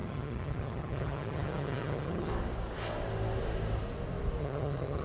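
Street traffic noise: a motor vehicle running nearby, with a steady engine hum from about halfway through over a low rumble. A short click comes about three seconds in.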